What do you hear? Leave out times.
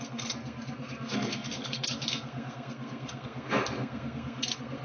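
A steady low motor hum with a fast, even pulse throughout.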